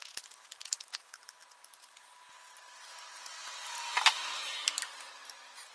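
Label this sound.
hand tools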